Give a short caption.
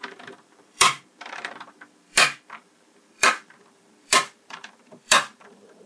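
Mini magnetic balls clicking together.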